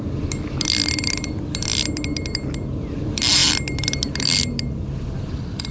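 Spinning fishing reel working in four or five short spurts of quick clicking, about a second apart.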